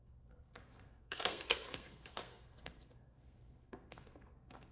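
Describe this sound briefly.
Leather-wrapped squeegee being pushed over dry air-release tint film on a car headlight lens.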